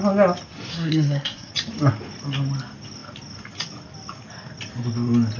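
Crickets chirping as a steady, high, even background tone. A person's voice exclaims briefly at the start, low murmured voices come now and then, and dishes click lightly.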